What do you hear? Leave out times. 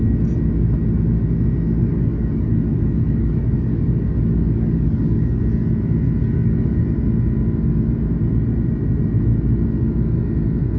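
Airbus A330-300 cabin noise in the climb after takeoff, heard inside by the wing: the steady low rumble of its turbofan engines and the airflow, with a few steady whining tones over it.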